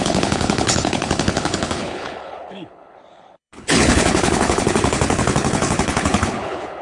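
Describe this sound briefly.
Assault rifle firing on full automatic.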